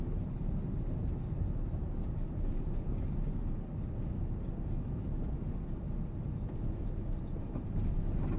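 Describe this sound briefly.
Semi-truck engine running steadily, heard from inside the cab while driving.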